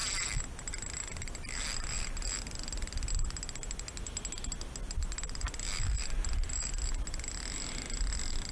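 A spinning reel (Shimano Soare C2000PGSS) being wound on a light rod, giving a fast, fine ticking, with a few soft handling knocks. A faint steady high whine sits underneath.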